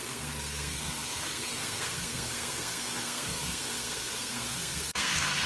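Onion and bell pepper seasoning blend, from frozen, sizzling steadily as it sautés in a stainless steel pot, with a short break near the end.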